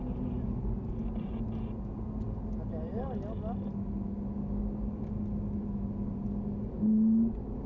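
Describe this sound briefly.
Ferrari 458 Italia's V8 engine heard from inside the cabin, running at steady revs through a bend.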